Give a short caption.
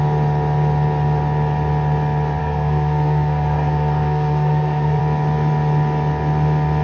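Hangkai 3.6 hp two-stroke outboard motor running at a steady speed, pushing a small aluminium jon boat; the engine is freshly broken in.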